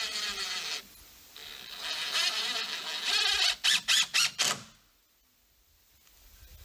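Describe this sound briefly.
Cordless drill driving a screw into a wooden railing board.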